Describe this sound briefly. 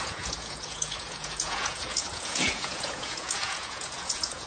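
A wheel brush scrubbing between the spokes of a foam-covered 16-inch alloy wheel on a Porsche 986 Boxster: wet swishing of bristles through the soap, with many small sharp clicks and taps.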